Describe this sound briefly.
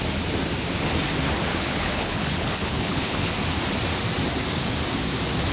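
A waterfall heard from right behind its falling curtain of water: a steady, dense rush of water crashing down, unbroken throughout.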